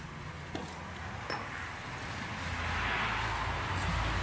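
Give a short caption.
A few faint clicks over a steady low hum.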